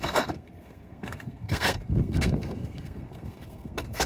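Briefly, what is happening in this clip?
Cement roof tiles knocking and scraping against each other as they are kicked up and shoved aside with a boot, along with boot steps on the tiles. The knocks come repeatedly.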